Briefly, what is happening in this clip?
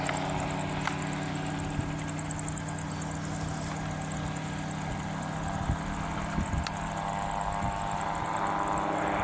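ELA-07 autogyro's engine and pusher propeller droning as it flies past overhead.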